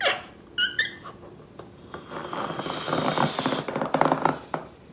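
A small latex balloon being blown up by mouth. A couple of short rubbery squeaks come in the first second. Then about three seconds of breath is pushed into the stretching balloon, with a crackly rasp.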